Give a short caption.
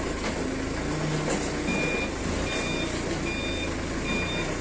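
Forklift engine running.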